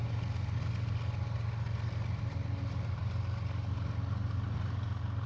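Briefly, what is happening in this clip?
Diesel locomotive engine running loud, a steady low drone with a fast, even pulse.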